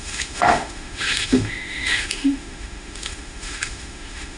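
Chicken bouillon broth poured from a glass measuring cup onto dry bread stuffing in a plastic-lined slow cooker: soft splashing and dripping as the liquid soaks in. A single sharp knock about half a second in is the loudest sound.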